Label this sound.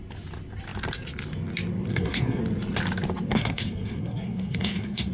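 fabric handling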